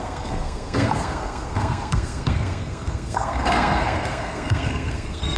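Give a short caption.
Racquetball rally.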